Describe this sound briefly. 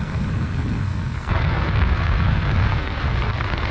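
Wind buffeting the microphone: a steady low rumble under a broad rushing hiss.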